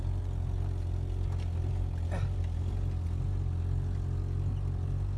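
A vehicle's engine running with a steady low drone, heard from inside the cab.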